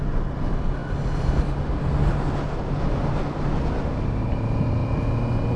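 Honda CB650F inline-four engine running at a steady cruise on the move, with a constant rush of wind and road noise over it.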